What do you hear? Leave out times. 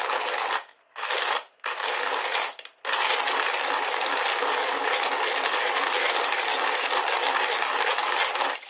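Kalita hand-cranked coffee mill grinding coffee beans: continuous grinding as the crank turns.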